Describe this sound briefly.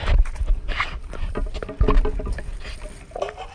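Shallow water sloshing and splashing, with a few sharp clicks and knocks.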